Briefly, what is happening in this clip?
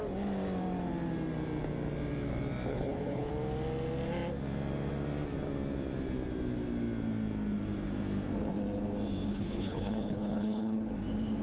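KTM Duke 390 single-cylinder engine heard from the rider's seat at riding speed, its pitch rising and falling again and again as the rider opens the throttle and shifts gears, over steady wind noise.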